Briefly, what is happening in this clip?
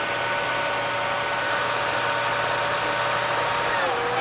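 Lamello biscuit joiner running steadily with a motor whine while cutting biscuit slots in pine.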